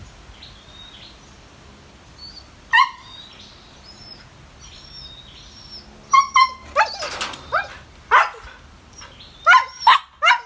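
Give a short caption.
Husky puppies barking in short, sharp, high barks.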